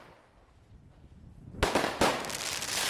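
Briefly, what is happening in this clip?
Cudak Battery, a 25-shot consumer firework cake, firing its shots one after another.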